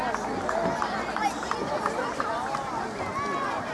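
Overlapping shouts and calls from young rugby players and sideline spectators across an open field, a jumble of voices with no clear words.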